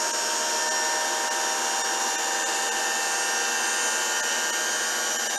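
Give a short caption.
Commercial wheelchair lift's electric hydraulic pump motor running under load as the platform rises.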